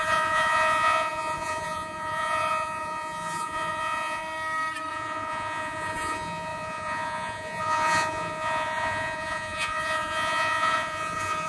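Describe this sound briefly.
Several spindles of a multi-head four-axis CNC wood router whining together in a steady chord of tones while their bits carve wooden blanks. Rough cutting noise and sharp cracks from the bits biting the wood come and go over it, and some of the tones drop out and return as the heads move.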